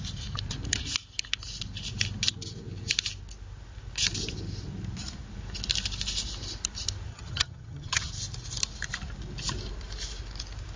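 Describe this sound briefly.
Origami paper being folded into a triangle and creased by hand on a wooden tabletop: irregular crackles and scrapes as fingers press and run along the fold and the paper slides on the wood.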